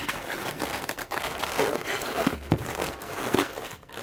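Latex twisting balloons squeaking and rubbing against each other as a long balloon is wrapped and twisted by hand, with a few short squeaks in the second half.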